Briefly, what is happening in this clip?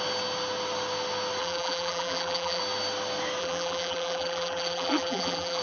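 Vacuum cleaner running steadily, a constant motor whine over rushing air, its nozzle on a metal wand working over a tabby cat's fur.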